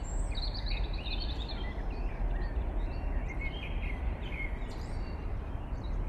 05:00 Brno, Lužánky - early spring morning, park ambience
(remote microphone: AOM5024HDR | RasPi2 /w IQAudio Codec+)